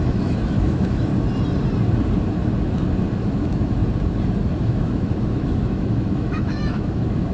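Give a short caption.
Engine noise inside the cabin of a Boeing 757-300 at take-off thrust: a loud, steady rumble as the take-off roll begins.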